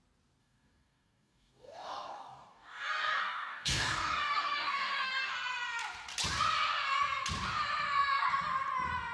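Kendo sparring: long drawn-out kiai shouts from the fighters, pierced by about four sharp hits of bamboo shinai strikes and stamping on the wooden hall floor, starting about four seconds in.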